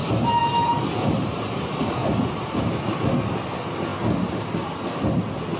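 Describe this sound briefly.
Steam-hauled train of vintage passenger coaches rolling past close by: a steady rumble of wheels with rapid clicking over the rail joints and hissing steam. A few short high-pitched toots sound at intervals, at the loudest moments.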